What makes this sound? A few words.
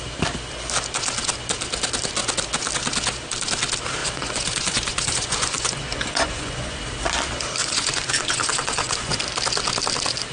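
felting needle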